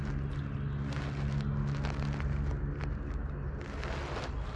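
A motor vehicle's engine humming at a steady pitch, fading out about four seconds in.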